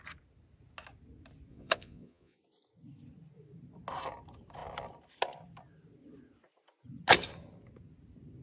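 Small metallic clicks and rustling from handling cartridges and an AR-15 rifle while loading it, then one much louder sharp metallic clack near the end.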